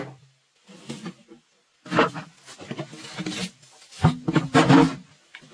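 Hollow bamboo poles knocking and scraping against one another as they are laid side by side to form a floor: a string of separate clunks, loudest about two and a half and four and a half seconds in.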